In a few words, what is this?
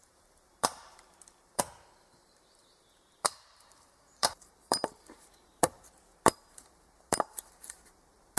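hand saw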